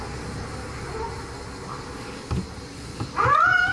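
A cat meowing once near the end, a single call rising in pitch.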